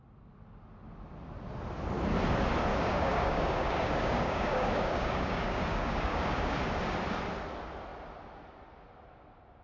ICE station, Limburg an der Lahn, Deutschland - ambience, high speed train passing-by
Limburg Süd, ICE train station only for high speed ICE trains, two of them passing-by at 300km/h.
(Sony PCM D50)